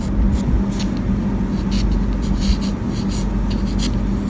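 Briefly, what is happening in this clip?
A graphite pencil scratching faintly across paper in short, irregular strokes as an outline is sketched. A low steady hum sits beneath it.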